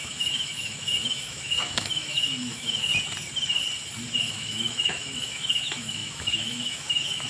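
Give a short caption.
Crickets chirping steadily in a high, rapidly pulsing trill, with scattered light taps as chickens peck winged termites off the ground.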